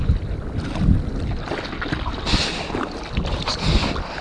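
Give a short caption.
Seawater splashing and rushing against a surfboard as the surfer paddles, with wind buffeting the microphone.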